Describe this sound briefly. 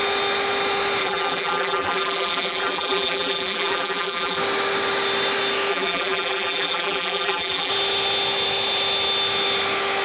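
Greenworks 80V cordless jet leaf blower on turbo.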